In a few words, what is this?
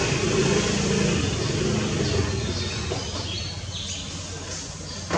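vehicle engine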